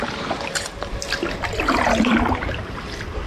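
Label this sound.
paddle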